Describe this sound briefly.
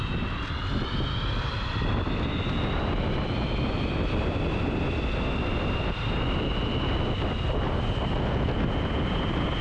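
Electric scooter motor whining as the scooter accelerates.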